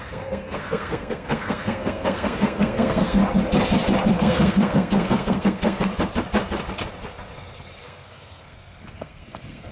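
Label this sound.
steam locomotive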